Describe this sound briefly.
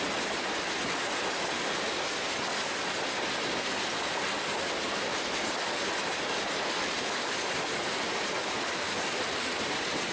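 Tank cars of a long freight train rolling steadily past, their steel wheels running on the rails in an unbroken, even wash of noise.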